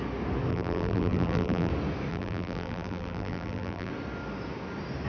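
City transit bus engine idling: a steady low rumble with a hum under it.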